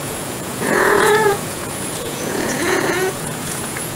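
A cat meowing twice: a louder, wavering call about a second in and a softer one near three seconds.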